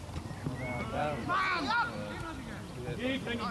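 Players shouting across a football pitch, several raised voices at a distance, with no clear words.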